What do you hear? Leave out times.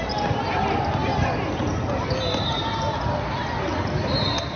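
Indoor basketball game: a basketball bouncing and dribbling on the court, with crowd voices and shouts echoing through the gym hall. A few short high squeaks stand out near the two-thirds mark.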